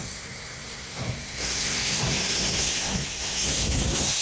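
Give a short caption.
Steam locomotives 3526 and 3801 departing: a loud hiss of steam.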